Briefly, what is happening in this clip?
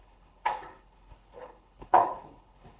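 Split birch firewood knocking and clattering as pieces are picked up and stacked by hand. There is a series of separate sharp knocks with short clusters of clatter between them.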